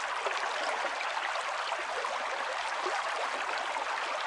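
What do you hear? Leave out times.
River water rushing and splashing over rocks in a steady, unbroken flow. The sound is more bright than deep.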